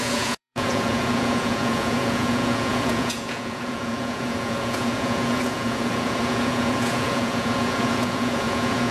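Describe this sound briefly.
Stelron rotary assembly dial machine running.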